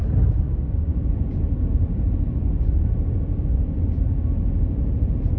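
A car driving along a road, heard from inside the cabin: a steady low rumble of tyre and engine noise.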